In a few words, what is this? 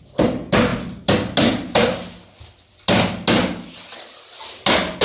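laminate flooring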